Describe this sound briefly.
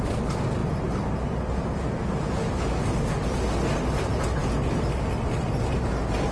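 Tram running along street track: a steady low rumble of wheels on rails, with occasional clicks and knocks.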